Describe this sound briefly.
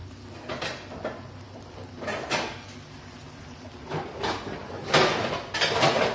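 Kitchen clatter.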